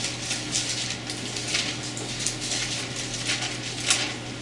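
Thin Bible pages being leafed through: a run of soft, irregular paper rustles and flicks, over a faint steady low hum.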